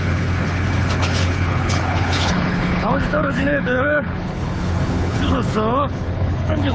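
Knuckle-boom crane truck's diesel engine running with a steady low hum, whose pitch shifts about two and a half seconds in. From about three seconds in, a voice is heard in several short wavering phrases over the engine.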